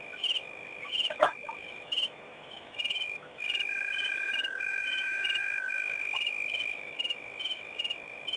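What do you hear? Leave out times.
Night chorus of crickets and other insects.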